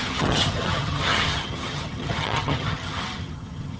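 A loud thump about half a second in, followed by two rustling, scraping noises, then only a low steady background.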